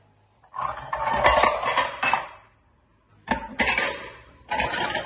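Pots and pans clattering and scraping in bursts as cookware is moved about and a pan is pulled out. There is one long rattle first, then three shorter bursts of clanking.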